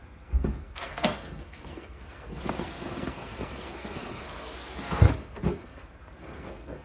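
Polystyrene foam packing insert rubbing and scraping against the cardboard of a TV box as it is worked loose and lifted out. There are a few knocks of foam and cardboard in the first second and a half, a longer scraping stretch, and a couple of thumps about five seconds in.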